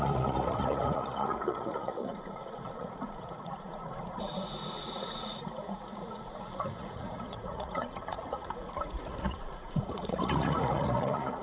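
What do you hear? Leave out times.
Scuba diver breathing through a regulator underwater, about four breaths: a short hiss on each inhale.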